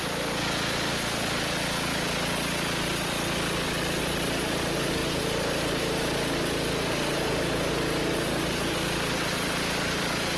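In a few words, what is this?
snowblower engine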